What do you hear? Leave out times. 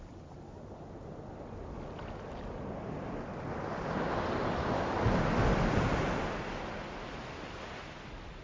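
Sea waves surging and breaking on the shore: three swells of surf.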